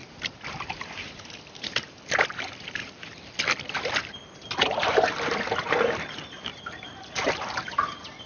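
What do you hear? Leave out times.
Water sloshing, splashing and dripping in a large aluminium pot as bunches of carrots with their leafy tops are swished around by hand and lifted out, in irregular splashes and trickles.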